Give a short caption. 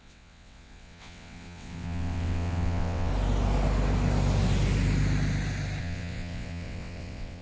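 A motor vehicle passing close by.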